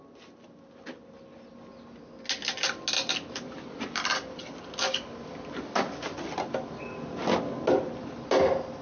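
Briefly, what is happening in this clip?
Wooden mallet striking the handle of a chisel driven into a fresh-cut log to chop out wood between saw cuts.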